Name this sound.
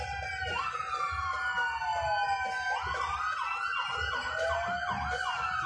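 siren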